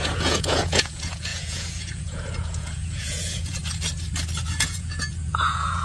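Cleaver cutting through the charred, crisp skin and meat of a whole grilled crocodile, crackly at first, with a few sharp clicks as the blade goes through.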